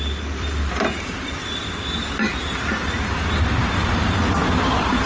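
Two sharp knocks, about one second and two and a half seconds in, and a fainter one near the end: stainless-steel kitchen vessels being handled and set down around a mixer-grinder jar of grated coconut and cumin. A steady high-pitched thin tone runs underneath.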